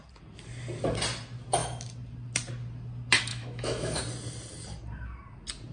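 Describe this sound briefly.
Cooked crab shell being cracked and pulled apart by hand, with irregular wet crackles and clicks and some close-up chewing, a few sharper snaps among them.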